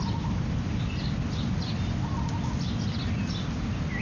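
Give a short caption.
Birds chirping and calling over a steady low hum.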